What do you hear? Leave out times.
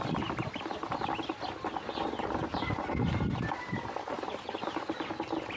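A group of ducklings peeping while they feed, their bills dabbling and pecking in a plastic tub with a constant patter of quick clicks and taps. A few short, high peeps stand out now and then.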